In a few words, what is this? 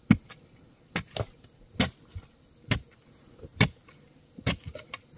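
chopping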